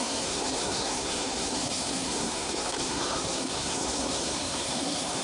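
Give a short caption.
Hanwoo ribeye sizzling on a charcoal grill: a steady, soft hiss, with a few sharp clicks scattered through.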